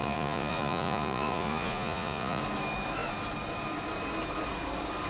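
LG Hom-Bot robot vacuum running, a steady motor and brush whir with a thin, high, constant whine.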